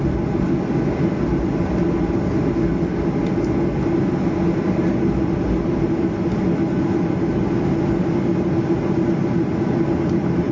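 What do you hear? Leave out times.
Boeing 737-800 cabin hum with the engines at idle during taxi after landing: a steady rumble with a low tone and a somewhat higher tone.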